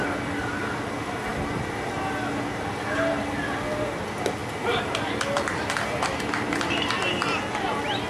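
Players and spectators at a baseball game chattering and calling out. A little past halfway a pitch smacks into the catcher's mitt, followed by a run of sharp claps.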